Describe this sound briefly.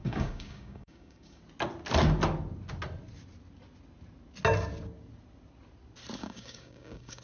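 Kitchen handling sounds: several knocks and thunks as a paper coffee cup is moved about.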